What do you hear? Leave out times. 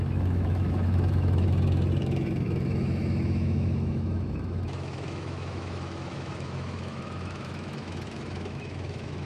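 Column of tracked main battle tanks passing close by, their heavy engines running with a steady deep hum under the noise of the tracks.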